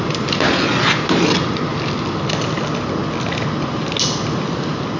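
A large aluminium pot of rice boiling on a gas hob with a steady hiss, with three sharp metal clinks as a long-handled mesh strainer scoops the parboiled rice and drains it back into the pot, one about half a second in, one just after a second and one near the end.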